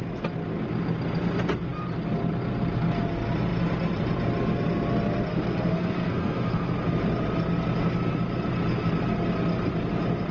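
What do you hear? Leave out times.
Tractor engine running steadily under load while it tows a heavy snow roller made of dump-truck tires, heard from inside the cab. A faint whine, wavering a little in pitch, runs above the engine hum.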